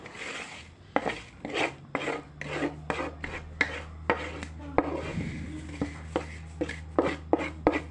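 Wooden spoon scraping across a wooden board, pushing small raw squares of trida pasta off into a pot, in repeated short strokes roughly two a second. A low steady hum sets in about one and a half seconds in.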